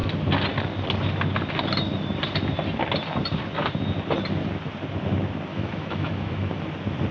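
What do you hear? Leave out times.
Steady hiss of an old optical film soundtrack.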